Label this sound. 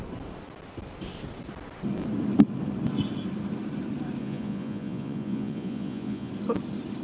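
background rumble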